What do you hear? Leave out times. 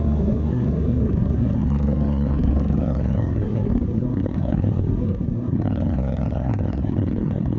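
Triumph Scrambler 1200 XC's 1200 cc parallel-twin engine running under way.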